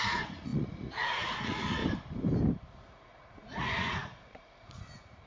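Sheep bleating: three calls, the middle one the longest, with a loud low rumbling noise under the first two.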